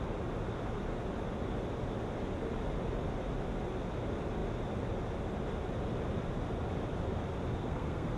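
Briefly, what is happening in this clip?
Steady, even outdoor rushing noise with no distinct events.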